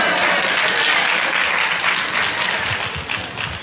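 Audience applauding in a large hall, with a few voices mixed in, dying away over the few seconds.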